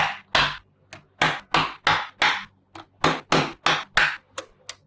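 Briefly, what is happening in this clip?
Small neodymium magnetic balls snapping together with sharp metallic clicks as sheets of balls are stacked into a block.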